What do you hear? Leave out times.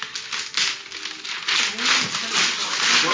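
Foil and paper gift wrap being ripped and crinkled off two large boxes, a near-continuous run of tearing and rustling with many sharp rips.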